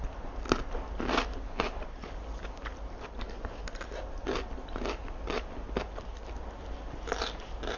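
Close-miked crunching bites and chewing of raw cucumber, crisp crunches coming irregularly every half second to a second.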